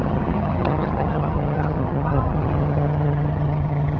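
Suzuki Raider 150 Fi's single-cylinder four-stroke engine idling steadily while the motorcycle stands still, with people talking faintly over it.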